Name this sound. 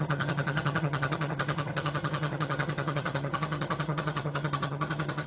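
teleprinter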